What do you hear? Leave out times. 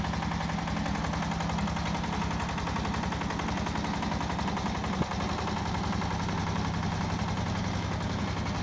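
Yanmar TF105 NL single-cylinder diesel engine on a Yanmar YZC two-wheel hand tractor running steadily with a rapid, even firing beat.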